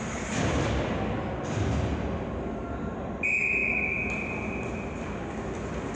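Referee's whistle: one sharp, single-pitched blast about three and a half seconds in that stops play, fading out with the arena's echo over about a second and a half. A brief noisy clatter comes about half a second in, over the steady background noise of the rink.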